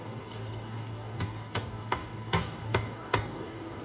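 A metal spoon knocking against a cooking pot about six times, roughly two or three a second, over a steady low hum.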